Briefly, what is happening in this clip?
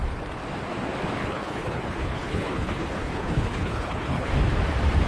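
Shallow sea surf washing in over sand and around rocks at the water's edge.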